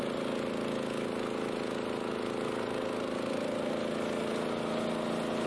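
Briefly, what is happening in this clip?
Honda GX390 single-cylinder petrol engine of a BCS 740 two-wheel tractor running steadily at working speed, driving a flail mower.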